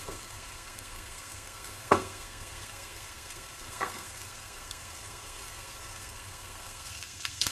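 Strips of pork neck sizzling steadily in hot oil in a frying pan as they are stirred with a silicone spatula. A sharp knock sounds a little over one and a half seconds in, with a lighter one about three and a half seconds in.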